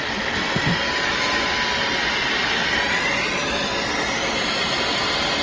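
BGA rework station running: a steady rush of blowing hot air and fan noise with a faint whine. The air is reflowing a reballed PS4 APU onto its mainboard. A light tap comes about half a second in.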